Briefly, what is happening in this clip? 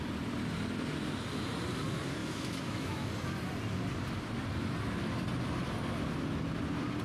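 Okinawa Urban Monorail (Yui Rail) train running along its elevated track, a steady rumble that starts abruptly a moment in.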